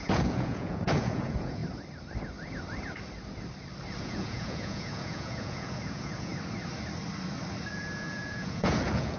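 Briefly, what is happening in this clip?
Propane gas cylinders in a burning vehicle exploding one after another.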